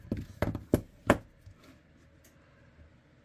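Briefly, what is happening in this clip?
Workshop handling noise: a quick series of about eight sharp knocks and thunks of hard objects.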